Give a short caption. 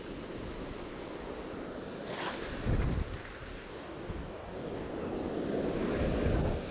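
Small waves breaking and washing up a gravel beach, with wind buffeting the microphone.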